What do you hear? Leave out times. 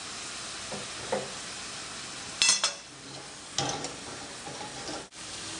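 Chopped onions frying in oil in a kadai with a steady sizzle.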